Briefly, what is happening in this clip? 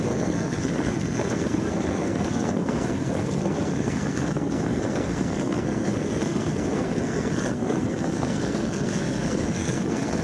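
Donzi ZR offshore powerboat's engines running hard at speed, with wind buffeting the microphone.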